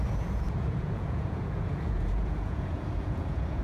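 Distant city traffic heard as a steady low rumble.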